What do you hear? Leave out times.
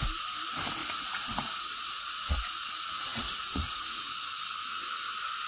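Dry fern litter and loose soil being scraped up and thrown down a slope by hand: several soft thuds and rustles over a steady high hiss.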